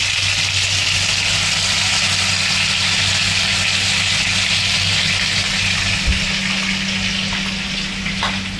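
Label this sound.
frying food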